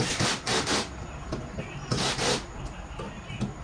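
Short scraping rubs, two in quick succession in the first second and one more a little after two seconds, from the panels of a flat-pack particleboard bedside cabinet being handled and fitted during assembly.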